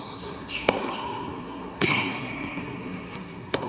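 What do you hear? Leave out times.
Tennis rally in an indoor arena.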